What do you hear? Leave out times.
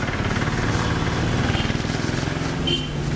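City street traffic heard from a moving bicycle: motor vehicles running steadily.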